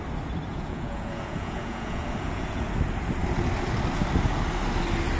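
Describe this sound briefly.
City road traffic.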